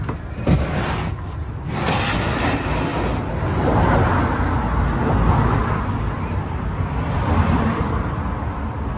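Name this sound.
car traffic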